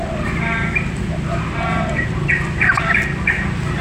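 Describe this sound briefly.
Domestic tom turkeys calling.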